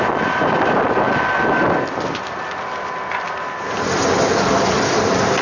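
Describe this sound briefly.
A house burning in a wildfire: a steady rushing noise with scattered crackles and pops.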